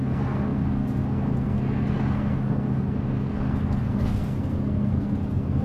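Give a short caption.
Route bus's diesel engine running steadily at road speed, heard inside the cabin with tyre and road noise.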